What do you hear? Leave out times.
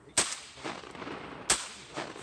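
Volley of shotgun blasts from hunters firing at ducks overhead: about six sharp shots, some in quick pairs, each ringing out in a decaying echo.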